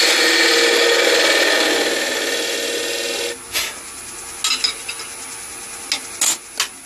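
A turning tool lightly cutting the end of a wooden bottle-stopper blank spinning on a lathe, a rough scraping hiss that stops about three and a half seconds in. A few sharp knocks and clicks follow.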